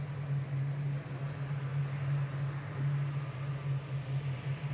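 A steady low hum over a haze of background noise, unbroken throughout.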